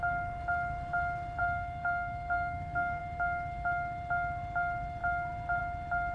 Deyang Rd., Jiaoxi Township - in the Railway level crossing
Near the railroad tracks, Trains traveling through, Traffic Sound, Railway level crossing
Zoom H6 MS+ Rode NT4
Yilan County, Taiwan